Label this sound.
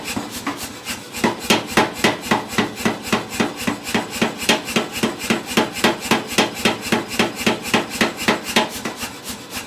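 power hammer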